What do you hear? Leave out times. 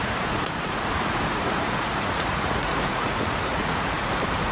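Turkey sausages sizzling in a frying pan over a campfire: a continuous hiss with scattered sharp pops.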